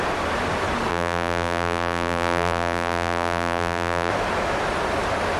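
Steady rushing roar of airflow and jet engines heard inside a Boeing 707-type cockpit in flight, swelling slightly about two and a half seconds in.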